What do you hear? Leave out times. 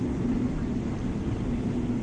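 Passenger train carriages rolling past along the platform, a steady low rumble of wheels on the rails.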